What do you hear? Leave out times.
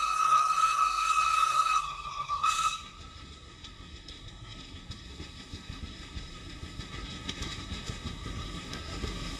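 SLM H 2/3 rack steam locomotive whistling.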